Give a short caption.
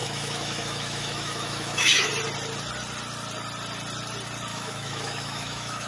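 Small gasoline engine driving a portable water pump, running steadily as it draws water out of a flooded pit through a suction hose.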